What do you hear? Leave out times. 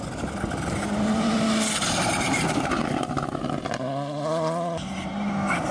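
Rally cars accelerating flat out along a gravel stage, their engines revving hard, with the pitch climbing through each gear and dropping sharply at every upshift, several times over, over the noise of tyres on loose gravel.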